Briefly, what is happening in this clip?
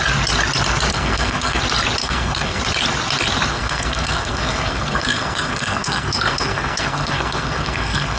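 Pork and carrots frying in a wok, sizzling faintly as teriyaki sauce and liquid are poured over them.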